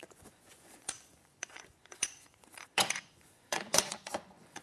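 Metal shoulder rest posts clicking and knocking against the reformer carriage's brackets as they are handled and set in place, with a run of louder knocks from about three seconds in.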